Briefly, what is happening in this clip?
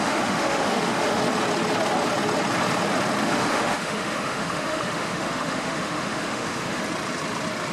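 Vintage tractor engines running steadily while pulling ploughs.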